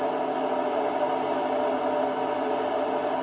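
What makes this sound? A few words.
washing machine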